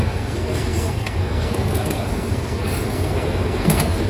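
A plastic hard-case latch clicks right at the start, and another click with a short knock comes near the end, over a steady low rumble.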